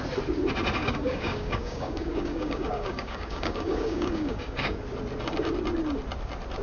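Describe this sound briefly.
Doves cooing over and over in the background.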